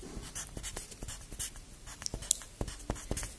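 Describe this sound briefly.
Pencil scratching on lined notebook paper in many short, quick strokes as a honeycomb of hexagons is drawn; faint.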